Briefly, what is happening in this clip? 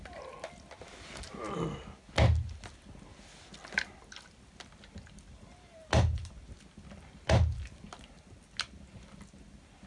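A large knife chopping raw buffalo meat into big chunks on a wooden log chopping block.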